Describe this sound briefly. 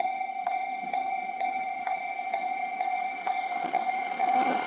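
KiHa 30 diesel railcar's DMH17 diesel engine idling at the platform with a steady low rumble.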